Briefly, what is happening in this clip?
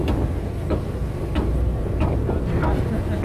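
Wind buffeting the microphone on a boat at sea, over a steady low rumble from the boat, with scattered sharp knocks throughout.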